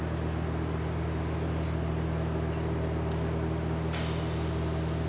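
TIG welder humming steadily; about three and a half seconds in, the arc strikes on tool steel and a steady high hiss joins the hum.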